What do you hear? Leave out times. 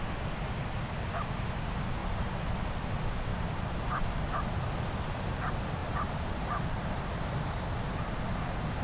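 Surf washing in steadily, with wind rumbling on the microphone.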